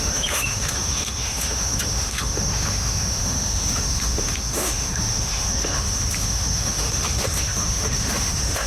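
Close-up mouth sounds of a person eating: wet chewing and smacking with scattered short clicks. Under them runs a steady, high-pitched insect buzz.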